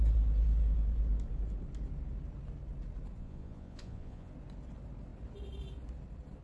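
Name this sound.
laptop casing clips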